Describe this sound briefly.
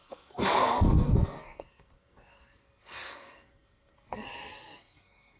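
A person crying: sniffles and shaky breaths.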